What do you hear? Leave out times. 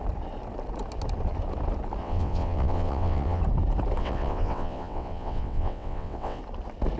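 Mountain bike rolling over a rocky trail: tyres crunching on stones, with the chain and frame rattling in quick irregular clatters at every bump, over a low rumble.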